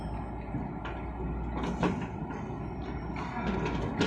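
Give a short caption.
Automatic labeling machine and its slat conveyor running: a steady mechanical hum with irregular clacks and knocks.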